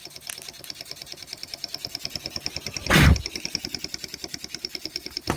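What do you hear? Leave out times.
Antique Radiguet No. 2 toy steam engine running.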